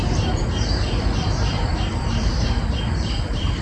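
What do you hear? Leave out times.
Garden ambience.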